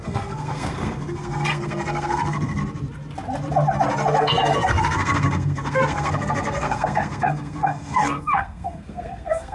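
Free-improvised jazz played live by a small acoustic group of reeds, double bass and piano. Short, squeaking notes bend up and down over a held low note, growing busier from about three and a half seconds in.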